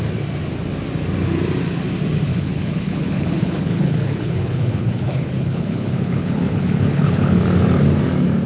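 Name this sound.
road traffic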